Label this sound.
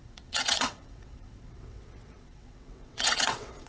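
camera shutter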